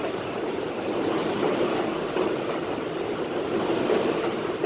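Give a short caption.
R188 subway train pulling out of the station and gathering speed.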